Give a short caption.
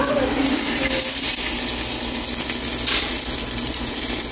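Egg omelette with chopped greens sizzling steadily as it fries in a nonstick pan, while a spatula folds and pushes it.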